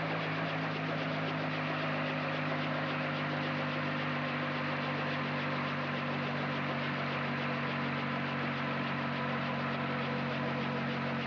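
Small bubble-canopy helicopter idling on the ground, a steady engine drone with several even tones that holds without change in pitch or loudness.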